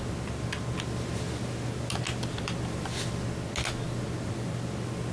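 Computer keyboard being typed on: a handful of faint, scattered keystrokes, with a louder pair of key clicks close together about three and a half seconds in.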